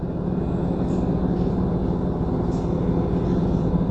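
Steady low background hum of a room between remarks, with no distinct events.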